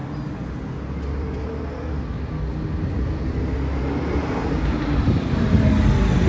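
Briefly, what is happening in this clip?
Road traffic.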